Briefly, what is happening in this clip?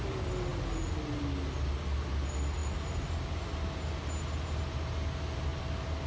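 Cabin sound of a 2004 New Flyer D60LF articulated diesel bus under way.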